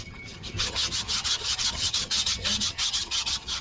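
Pipe being sanded by hand with rapid back-and-forth rubbing strokes, several a second, fainter for the first second and then steady, to prep its surface for a no-slip coupling.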